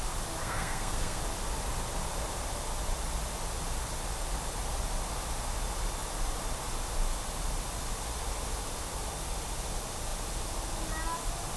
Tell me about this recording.
3 minute recording of my back garden recorded on a Yamaha Pocketrak